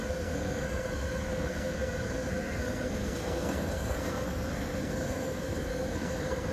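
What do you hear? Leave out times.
Union Pacific freight train passing fast over a grade crossing.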